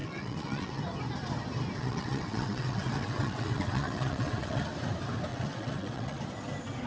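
Steady rumble of a moving DEMU train heard from its open doorway, swelling slightly towards the middle, as it runs close past a freight train's WDG4G diesel locomotive and its wagons on the next track.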